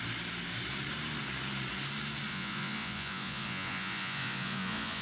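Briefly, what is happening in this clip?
Multi-engine modified pulling tractor running at low, uneven revs, its engines' tone wavering slightly under a loud rushing noise.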